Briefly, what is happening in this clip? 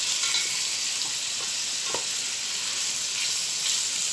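Diced onion, peppers and carrot sizzling as they fry in a stainless steel pot while a wooden spoon stirs them, with small scraping clicks.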